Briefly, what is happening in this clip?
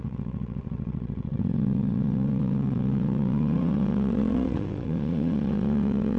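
Aprilia Tuono 660's parallel-twin engine on the move, its revs climbing and falling again and again as the rider accelerates and eases off, with wind rushing past.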